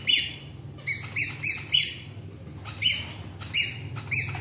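Baby macaque squealing: runs of short, high-pitched squeaks, several a second, broken by brief pauses.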